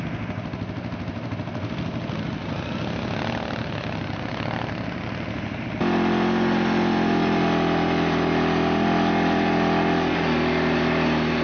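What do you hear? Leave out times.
ATV engines running under way on a snowy trail.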